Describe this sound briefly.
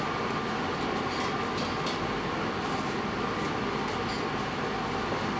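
Steady drone of commercial kitchen extractor hoods running, with a constant hum.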